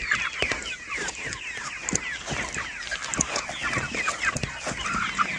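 A flock of chickens in chicken tractors calling: a steady stream of many short, overlapping clucks and peeps.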